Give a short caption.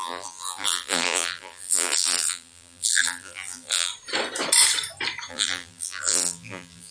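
Eating a bowl of iced fruit dessert with a metal spoon: irregular clinks and scrapes of the spoon against the bowl, with slurping of the liquid and chewing.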